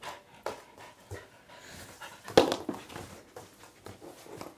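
A puppy sniffing and snuffling with its nose pushed into a blanket, in short noisy bursts about a second apart. A single sharp knock about halfway through is the loudest sound.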